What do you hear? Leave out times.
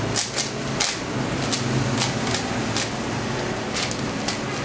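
A 3x3 speedcube being turned rapidly by hand: quick, irregular clicking and clacking of the layers, over a steady low hum.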